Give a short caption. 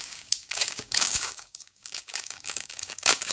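Foil trading-card pack wrapper crinkling and tearing as gloved hands rip it open.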